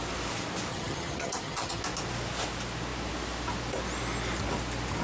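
Sparse light plastic clicks and taps, about ten spread unevenly, most of them bunched together between one and two and a half seconds in, from handling the computer's pointing device and its plug.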